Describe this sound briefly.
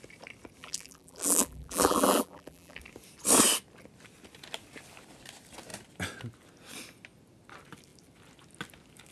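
Close-miked eating of carbonara pasta with chopsticks: soft wet chewing throughout.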